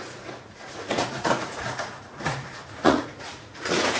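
Brown paper and plastic wrapping being cut and torn off a parcel: a run of short crinkling, ripping rustles, the sharpest about three seconds in.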